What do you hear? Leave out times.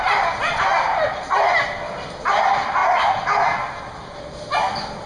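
Beagles baying on the scent line of a snowshoe hare: repeated drawn-out calls, some falling in pitch and some overlapping.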